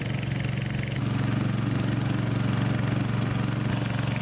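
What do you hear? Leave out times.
A small longboat's motor running steadily under way, with the hull moving through the water.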